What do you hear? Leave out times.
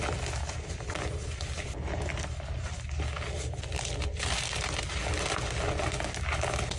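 Hands crushing and crumbling blocks of plain BSN gym chalk topped with dyed Holi powder, making continuous dry crunching and crackling with sharp snaps as pieces break.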